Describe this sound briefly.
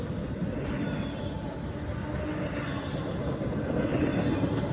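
Empty intermodal freight cars rolling past close by.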